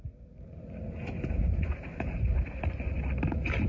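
Low rumbling wind noise buffeting a phone microphone, building after about a second and swelling in uneven pulses, with a few sharp clicks over it.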